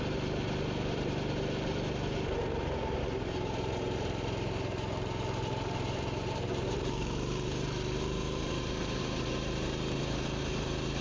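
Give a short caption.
Coleman CT200U minibike's small single-cylinder engine running with nobody on the throttle, which is stuck open.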